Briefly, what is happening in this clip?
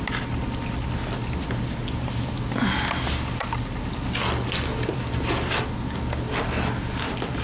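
A small child chewing a cookie: soft mouth sounds and scattered small clicks over a steady low hum.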